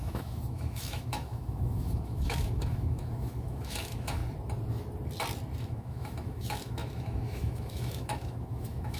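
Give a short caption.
Ratchet wrench on a socket extension clicking in short, irregular runs as a spark plug is worked loose from a cylinder head, with metal tool knocks in between. A steady low hum runs underneath.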